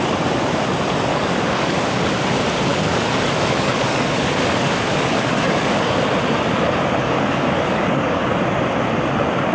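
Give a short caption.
Mountain stream cascading over rocks close by: a loud, steady rush and splash of water.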